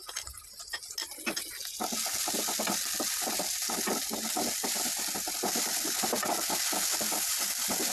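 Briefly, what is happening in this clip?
Chopped onion, tomato and green chilli frying in oil in a nonstick pan, sizzling as a wooden spatula stirs and scrapes them.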